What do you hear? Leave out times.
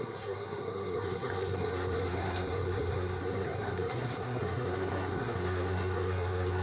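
Komatsu D31P crawler bulldozer's diesel engine running steadily under load while it pushes soil.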